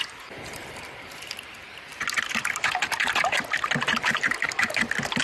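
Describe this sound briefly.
Eggs cracked one after another into a wooden bowl.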